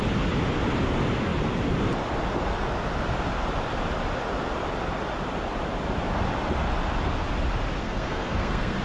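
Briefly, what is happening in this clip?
Loud, steady rush of ocean surf breaking on the beach, mixed with wind buffeting the microphone.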